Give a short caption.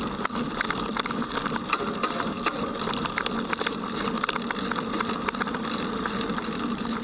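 Child's mountain bike ridden fast over a forest dirt trail, heard from a camera carried on the bike or rider: a steady rattling rumble of tyres, frame and mount over the rough ground.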